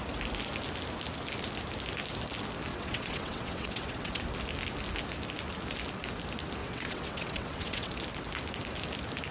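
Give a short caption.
Steady rain falling, a constant hiss.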